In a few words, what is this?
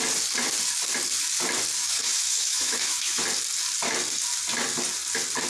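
frying food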